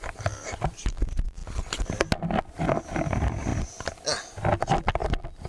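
Handling noise from a camera being turned around and repositioned: irregular rubbing, knocking and rumbling right against its microphone.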